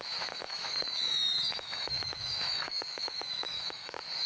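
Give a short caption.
A 288-shot Roman candle firework battery firing.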